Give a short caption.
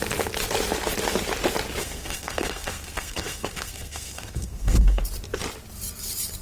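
Blocks of gym chalk being crushed and crumbled by bare hands: dense, dry crunching and crackling, with sharper snaps as pieces break apart.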